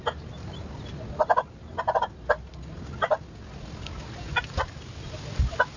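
Chickens clucking on and off, short clucks at uneven intervals.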